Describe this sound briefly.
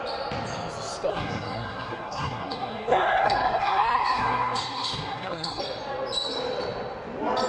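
Basketball game in a gymnasium: a ball dribbling on the hardwood floor, with players' shouting voices, all echoing in the large hall.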